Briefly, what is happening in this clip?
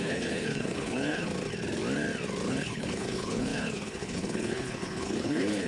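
Enduro dirt-bike engine revving up and down as it is ridden over a muddy, rutted trail, the pitch climbing and dropping again and again.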